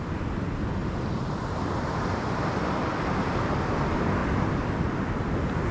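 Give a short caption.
Surf breaking on a sandy beach, with wind rumbling on the microphone.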